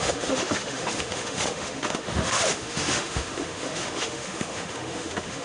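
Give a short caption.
Nylon backpack rustling and scraping as it is packed and its straps pulled tight.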